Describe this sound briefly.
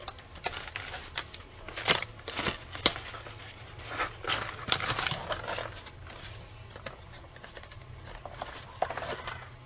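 Handling sounds from a battery swap: a few sharp taps and knocks as a laptop battery and a cardboard box are picked up and set down on the mat, with stretches of rustling as the box is opened and the new battery is slid out of its packaging.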